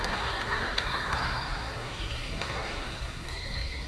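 Badminton rallies on several courts in a large hall: scattered sharp clicks of rackets striking shuttlecocks and short high squeaks of court shoes on the mats, over a faint murmur of voices.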